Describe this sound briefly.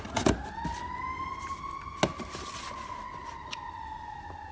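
Plastic turn signal lamp and cardboard box knocking and tapping as they are handled and the lamp is set down, in a few sharp taps.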